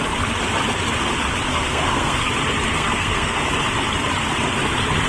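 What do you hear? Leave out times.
Steady rushing of water flowing along a concrete irrigation channel.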